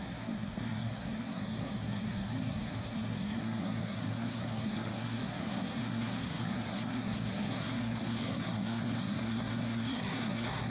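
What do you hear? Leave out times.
ROPA self-propelled sugar beet harvester running while lifting beets. A steady engine drone comes with a growing rush of machinery noise, and the whole sound gets steadily louder as the machine comes closer.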